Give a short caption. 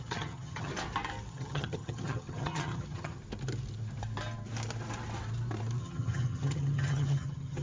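Empty drink containers clattering and knocking as they are fed one after another into a reverse vending machine, over the steady hum of the machine's motor.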